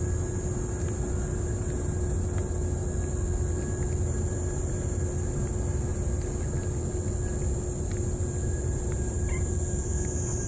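A steady low rumble with a constant hum and a high, even buzz that drops in pitch near the end, over which come faint clicks of a cat licking and chewing wet food from a metal bowl.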